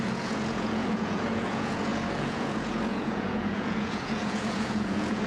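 A field of IMCA Hobby Stock race cars running laps on the dirt oval: their V8 engines blend into one steady drone with a constant low hum.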